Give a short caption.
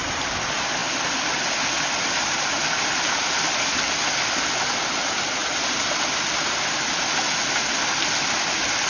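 Steady rushing hiss of water pouring from a culvert outfall into a canal.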